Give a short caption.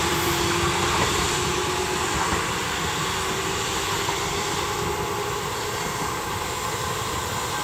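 Two Tobu 6050-series electric trains.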